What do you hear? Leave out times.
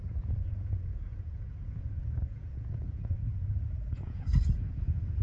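A steady low background rumble.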